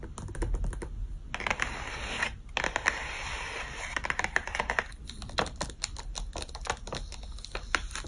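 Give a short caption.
Fingernails tapping rapidly and irregularly on the cardboard packaging of boxed chocolate bars, many quick light taps like typing.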